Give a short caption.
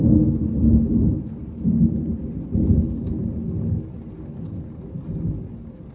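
Thunder rumbling over steady heavy rain.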